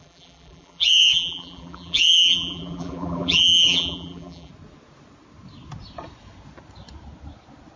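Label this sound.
whistle call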